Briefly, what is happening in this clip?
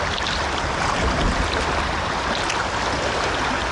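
River in flood rushing and splashing around a packraft, with brief splashes now and then. A low wind rumble on the microphone runs underneath.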